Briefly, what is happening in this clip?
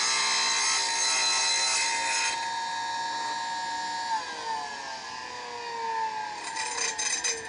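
Small tile saw's motor running with a steady whine.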